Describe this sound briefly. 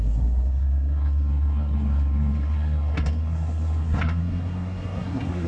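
Diesel engine of heavy earthmoving machinery running under varying load.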